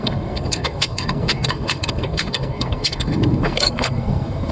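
Hand tools clicking and clinking against metal bolts and brackets, a dozen or so sharp, irregular metallic clicks, with the engine switched off.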